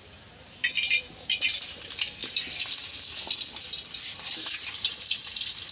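Whole peeled potatoes sizzling and crackling in hot oil in a karahi as they are dropped in one by one; the crackle starts about half a second in and keeps up, over a steady high-pitched trill.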